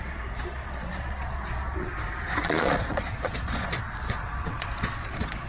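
A single short crash of hard objects knocking together about two and a half seconds in, with a few faint knocks before and after.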